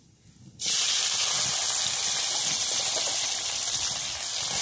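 Chopped onion going into hot oil with fried cumin seeds in a wok: a sudden loud sizzle starts about a second in, then settles into steady frying.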